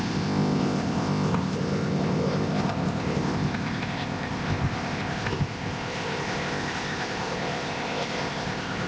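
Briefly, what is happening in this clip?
Riding lawn tractor's small engine running steadily under load while towing a snowmobile on a strap.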